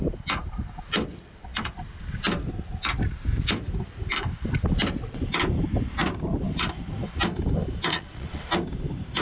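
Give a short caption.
A Cold Steel SR1 tanto-point folding knife stabbed again and again through a car's sheet-metal hood.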